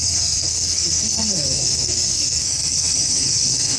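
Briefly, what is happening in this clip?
Steady, high-pitched drone of summer cicadas, unchanging throughout, with faint human voices underneath.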